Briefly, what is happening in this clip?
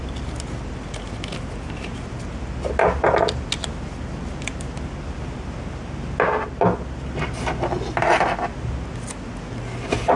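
Small plastic and metal parts of a carburettor's automatic choke clicking and knocking together as they are handled and fitted back into place: a handful of sharp clicks spread out.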